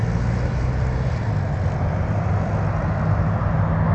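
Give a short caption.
A motor vehicle's engine running with a steady low hum, over faint outdoor road noise.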